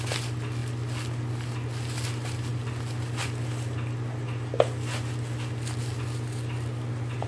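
A cat playing with a plush toy filled with valerian root and spelt: faint scattered rustles and soft taps as it paws and bites the toy, with one sharper click about four and a half seconds in, over a steady low hum.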